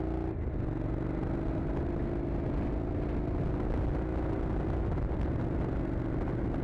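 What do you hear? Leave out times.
A Honda NC700's parallel-twin engine runs as the motorcycle rides a gravel track, under a heavy low rumble of wind and tyres.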